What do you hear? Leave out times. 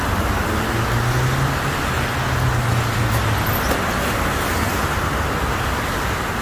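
Steady road-vehicle noise: a low engine hum with traffic, holding level with slow shifts in pitch.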